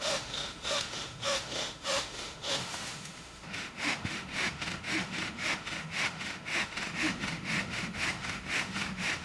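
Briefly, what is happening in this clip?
Hand saw cutting through wood with steady, rapid back-and-forth strokes.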